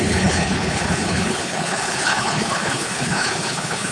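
Double-stack intermodal train's well cars rolling past: a steady noise of steel wheels on the rails.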